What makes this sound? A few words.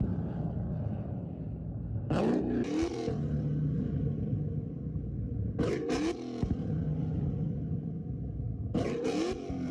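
car exhaust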